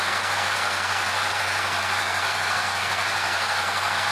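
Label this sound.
motorcycle engine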